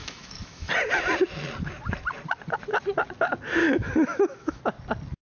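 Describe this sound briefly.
Two glass beer bottles knocked together.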